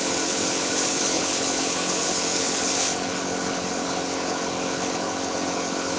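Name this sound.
spray gun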